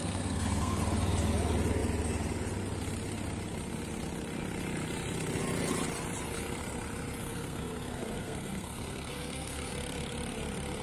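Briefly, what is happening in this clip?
Road traffic going by one vehicle after another, each swelling and fading.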